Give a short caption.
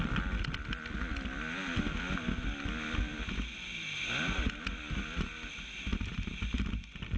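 Motocross bike's engine revving up and falling off again and again as it is ridden hard, heard from on the bike with wind rushing over the microphone.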